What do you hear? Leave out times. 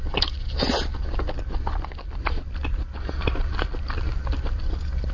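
Close-miked eating of saucy, chili-coated skewered food.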